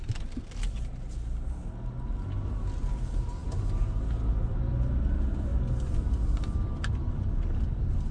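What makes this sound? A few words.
car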